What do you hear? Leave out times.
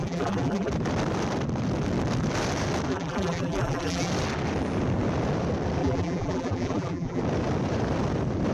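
Strong wind buffeting the camera microphone.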